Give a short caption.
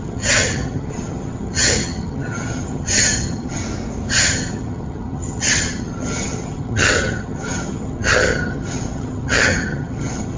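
A woman breathing hard in time with side crunches.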